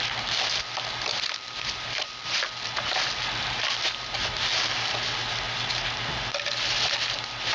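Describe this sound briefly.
Crumpled tissue paper and a plastic bag crinkling and crackling as they are stuffed and pressed by hand into a small Lego-brick trash compactor, in many irregular crackles and clicks, over a faint steady hum.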